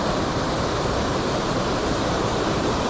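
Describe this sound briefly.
Steady rush of river water pouring over a weir.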